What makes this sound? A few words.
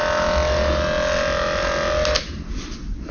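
hair clippers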